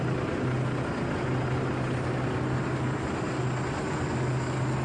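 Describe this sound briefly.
Heavy diesel truck engine idling steadily, a 2009 Volvo VNL300's Cummins ISX inline-six.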